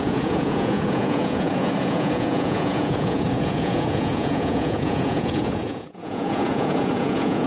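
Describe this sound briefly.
5-inch gauge coal-fired live-steam model of a Queensland Rail C17 locomotive running along the track: steady steam exhaust and wheels on the rails, heard close up from the riding position.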